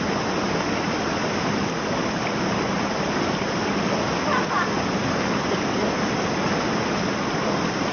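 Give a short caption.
Shallow, rocky river rushing over boulders close by: a steady, even rush of water.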